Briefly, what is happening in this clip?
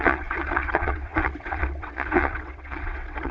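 Choppy water splashing and lapping against a stand-up paddleboard as it is paddled, picked up close by a board-mounted camera, with many short slaps and a steady low rumble underneath.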